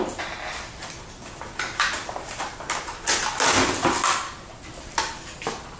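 A knife and its cardboard packaging being handled on a table: scattered clicks, knocks and rustling, loudest about three and a half seconds in.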